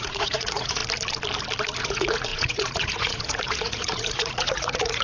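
Shallow water trickling and splashing steadily over rocks, with many small splashes.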